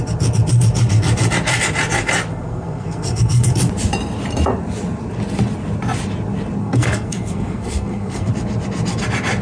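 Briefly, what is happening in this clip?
Rubbing and scraping.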